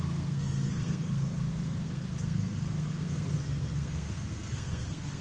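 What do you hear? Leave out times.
A steady low rumble like a motor vehicle's engine running, constant throughout with no breaks.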